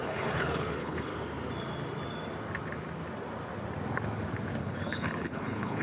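City street traffic: an auto-rickshaw and motorbikes running close by, a steady low rumble with a few short faint high sounds through it.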